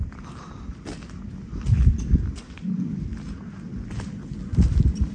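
Footsteps of a person walking across rough yard ground and grass while carrying the camera: irregular low thumps and scuffs, uneven in spacing.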